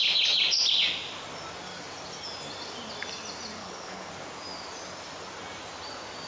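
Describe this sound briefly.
Chaffinch singing.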